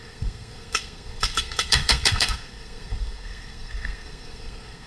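Paintball marker firing: one shot about a second in, then a quick string of about eight sharp shots in just over a second.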